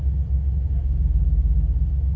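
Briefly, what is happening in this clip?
Jeep's engine running at low revs in a steady low rumble as the Jeep crawls slowly up a rock step.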